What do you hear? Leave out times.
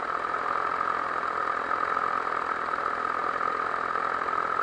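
Powered paraglider's paramotor engine and propeller running steadily in flight.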